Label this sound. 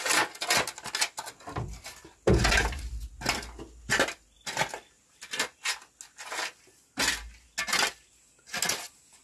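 impacts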